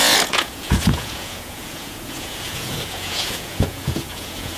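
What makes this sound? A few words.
hair clippers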